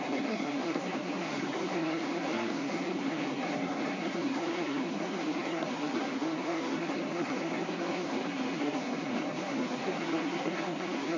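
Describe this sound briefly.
Steady cabin noise of a Boeing 767-300 airliner in flight, heard inside the cabin: engine and airflow rumble, strongest in a low hum, with no change in level.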